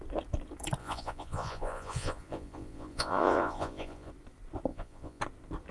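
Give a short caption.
A person biting and chewing a Korean dessert, with crunchy bites and many small clicks and smacks from the mouth.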